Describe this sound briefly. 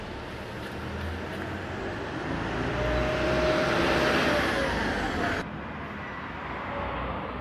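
A road vehicle passing.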